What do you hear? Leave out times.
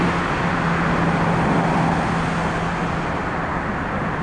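Twin-engine Airbus A320-family jet airliner landing and rolling out on the runway.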